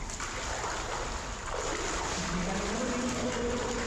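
Water splashing and sloshing, a steady rough noise, with a person's voice coming in just over halfway through.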